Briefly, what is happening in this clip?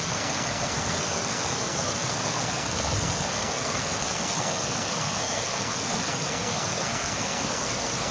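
Rushing water of a fast-flowing stream: a steady, even hiss of flowing water.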